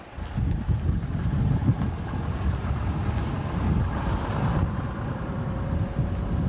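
Foden tractor unit's diesel engine running as the lorry drives past and away, with heavy wind buffeting on the microphone. A hissier swell comes about three and a half seconds in, and a faint steady whine is heard in the second half.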